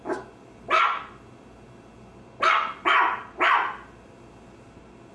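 A dog barking five times: a soft bark and then a louder one in the first second, then three quick barks together near the middle.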